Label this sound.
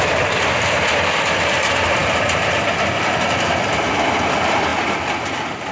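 thunderstorm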